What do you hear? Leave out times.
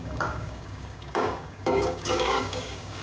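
Metal slotted spatula stirring chicken in a thin masala gravy in an aluminium pan, scraping and clacking against the pan.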